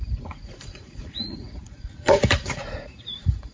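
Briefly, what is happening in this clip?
Firewood being cut by hand. There is one sharp knock.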